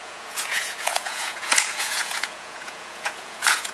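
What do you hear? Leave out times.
Small cardboard vacuum-tube boxes being handled: irregular rustling of thin cardboard flaps and light clicks and taps.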